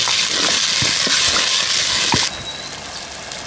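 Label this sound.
mortar and pestle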